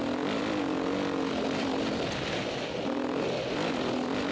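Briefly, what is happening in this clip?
Dirt bike engine running under way on a dirt trail, its revs rising and falling.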